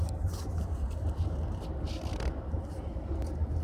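Steady low rumble of a car driving at road speed, heard inside the cabin, with a couple of brief rustles.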